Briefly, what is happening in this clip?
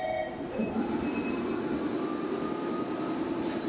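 Air compressor of a JNR 415 series electric train standing in the station.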